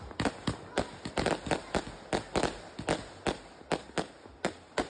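Fireworks shots launching and bursting overhead in a rapid string of sharp bangs, about three to five a second, coming fastest in the first half and spacing out toward the end.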